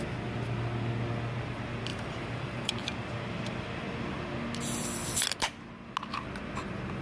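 Aluminium beer can opened by its pull tab: a short hiss of escaping gas and a sharp crack of the tab about five and a half seconds in, with a few small clicks before and after.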